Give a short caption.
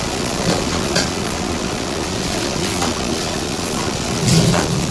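Kitchen clatter of pots and utensils, with a few sharp knocks.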